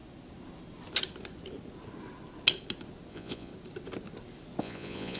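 Small 3D-printed plastic parts being handled, giving a few sharp light clicks and taps, the loudest about a second and a half apart, with softer ticks between them over faint room tone.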